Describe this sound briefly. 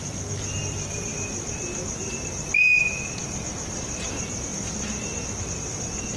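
Crickets chirping steadily in a high, pulsing trill, with faint short high calls recurring throughout.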